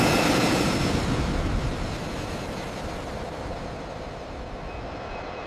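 Jet aircraft flying low overhead: a loud roar that starts suddenly and slowly fades as the plane moves away.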